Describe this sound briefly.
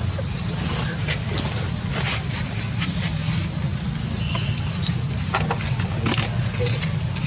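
Steady, high-pitched insect chorus.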